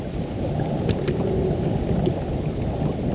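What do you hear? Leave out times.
Wind buffeting the camera microphone as a steady rumbling rush.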